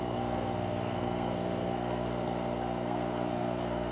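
Steady mechanical hum of a small motor, an even drone made of several steady tones that does not change.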